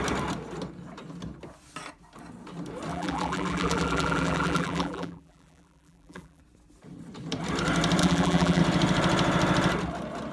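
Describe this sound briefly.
Electric sewing machine stitching a seam through layered fabric in four runs, the longest first.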